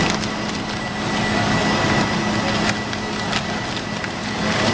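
Brown kraft paper crinkling and rustling in the hands as it is unwrapped from a mechanical seal, with many small crackles, over a steady background hum.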